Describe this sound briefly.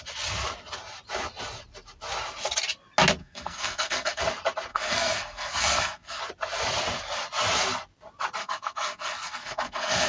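A bone folder rubbed back and forth over kraft cardstock, burnishing the creases of folded, glued flaps: a run of dry rubbing strokes, one after another.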